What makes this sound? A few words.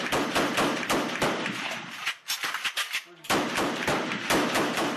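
machine gun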